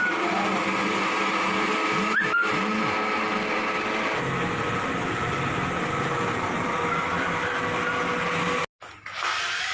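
Automatic CNC fused Clapton coil winder running steadily, its motor spinning the wire with a whine made of several steady tones. It stops abruptly near the end.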